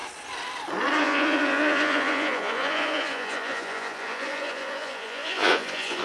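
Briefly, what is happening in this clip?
Electric motors and geared drivetrains of 1/10-scale Traxxas TRX-4 RC crawlers whining as they crawl, the pitch rising and falling with the throttle.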